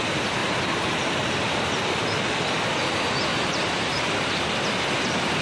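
Steady outdoor rushing noise, even and without pitch, with a few faint short high chirps now and then.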